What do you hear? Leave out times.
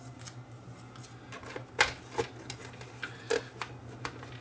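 Scattered plastic clicks and taps as the keypad faceplate and housing parts of a vintage push-button desk telephone are handled and pressed into place, about a dozen sharp ones spread irregularly.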